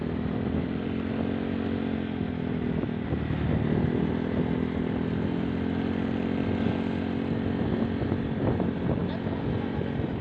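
Vehicle engine running at a steady cruising speed with wind and road noise, its pitch shifting briefly about three seconds in.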